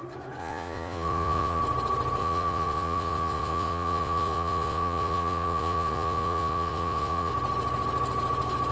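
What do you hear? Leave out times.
Bernette b38 computerized sewing machine stitching.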